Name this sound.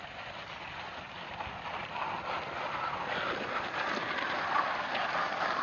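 electric motorcycle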